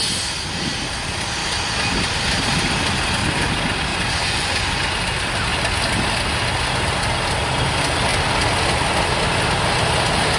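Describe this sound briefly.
British Rail Class 50 diesel locomotive, with its English Electric 16-cylinder engine working, approaching with a train of coaches and getting steadily louder.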